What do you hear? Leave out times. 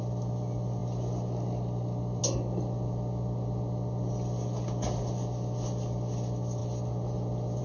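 Steady low electrical hum.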